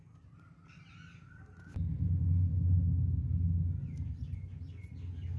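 Low outdoor rumble that jumps abruptly louder about two seconds in and then slowly eases, with birds chirping over it.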